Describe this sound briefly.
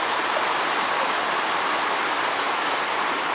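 Muddy floodwater rushing fast down a narrow channel and spilling over a small cascade: a steady, even rush of water.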